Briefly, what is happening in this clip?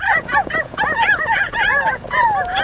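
Several puppies yipping and whimpering at once, a dense, unbroken chorus of short high cries that rise and fall in pitch.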